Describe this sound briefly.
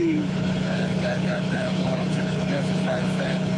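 Steady drone of a Greyhound bus cabin with the engine running: a constant low hum and a steady higher tone.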